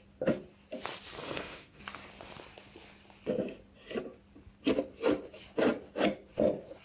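Wooden-cased Ford Model T trembler coil being slid into its metal coil box: wood scraping along the box for about a second and a half, then a run of sharp knocks as the coil is pushed and seated against the contacts, the last knock the loudest.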